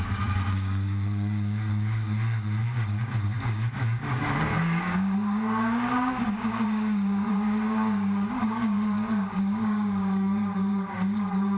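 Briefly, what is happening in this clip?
Proton Super 2000 rally car's naturally aspirated two-litre four-cylinder engine heard from on board.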